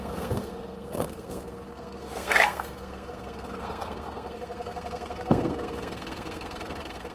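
A truck engine idling steadily, with the knocks and scrapes of big cardboard boxes being handled on a sack truck; a sharp thump about five and a half seconds in is the loudest moment.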